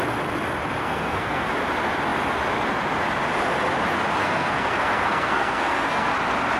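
ED4M electric multiple unit running through the station at speed without stopping: a steady loud rolling noise of wheels on rails.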